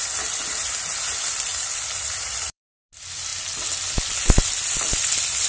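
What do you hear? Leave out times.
Pork pieces sizzling steadily as they fry in hot oil in a pan, with a few sharp knocks of the spatula against the pan.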